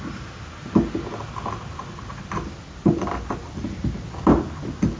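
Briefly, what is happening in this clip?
Frankincense resin being ground with a pestle in a mortar.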